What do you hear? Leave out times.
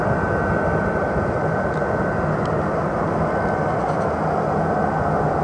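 Boeing 737-200's Pratt & Whitney JT8D turbofan engines running at taxi power.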